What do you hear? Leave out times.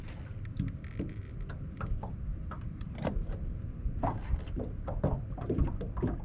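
Small waves lapping and knocking against an aluminum jon boat's hull, with many scattered light clicks and taps over a steady low rumble. A faint steady hum runs underneath.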